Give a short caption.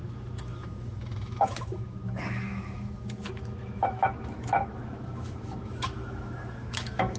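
Sharp clinks and knocks of metal parts as a DT466's high-pressure oil rail is gripped, worked loose and lifted off the cylinder head.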